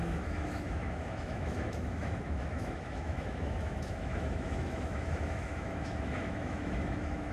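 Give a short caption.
Osaka Metro New Tram 200-series rubber-tyred automated people mover running steadily, heard from inside the car: a continuous low rumble from its wheels on the guideway.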